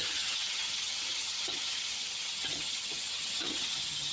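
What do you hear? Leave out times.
Ready-made spice paste sizzling as it fries in a little hot oil in an aluminium wok, with a metal spoon scraping it off a plate and stirring it against the pan in several short scrapes and clinks.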